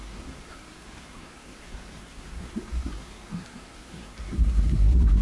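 Wind buffeting an action camera's microphone on a boat deck in rough, rainy weather: a low rumble that surges much louder about four and a half seconds in, with a few faint ticks.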